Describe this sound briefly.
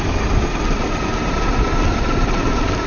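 Traxxas X-Maxx RC monster truck driving over gravel, heard from its onboard camera.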